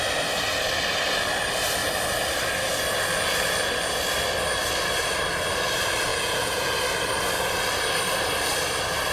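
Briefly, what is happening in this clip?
Turboprop engines of an Airbus A400M military transport running steadily as a loud, constant drone, with several whining tones that slowly waver and beat against each other.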